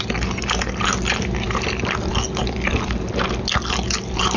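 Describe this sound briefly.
Close-miked eating sounds of a man biting into an oven-roasted turkey leg, tearing the meat off and chewing it. The sound is a dense, irregular run of wet clicks and smacks.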